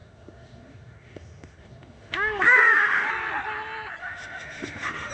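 Cricket players' loud shouts breaking out about two and a half seconds in, several voices overlapping and then tailing off: the fielding side celebrating as the batsman is bowled, stumps knocked over.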